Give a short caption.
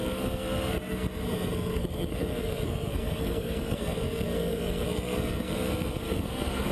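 2009 Yamaha YZF-R1's crossplane inline-four engine at track speed, heard from the bike itself, its pitch rising and falling with throttle and gear changes through the corners, over a steady rush of wind noise.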